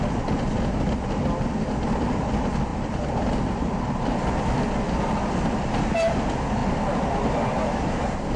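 Steady running noise heard inside a Z 5600 double-deck electric multiple unit travelling at speed: wheels rolling on the rails and the car's own rumble, strongest in the low end.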